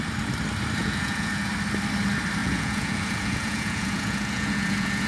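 John Deere 4066R compact tractor's diesel engine running steadily under load as it drives a 6-foot rotary cutter (bush hog) through tall grass, with a steady low hum and rumble.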